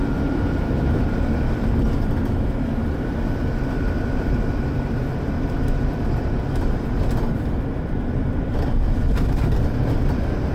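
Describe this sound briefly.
Scania DC9 five-cylinder diesel of a Scania K280UD double-decker bus running hard under load, heard from inside the upper deck, a steady heavy drone with scattered clicks and rattles.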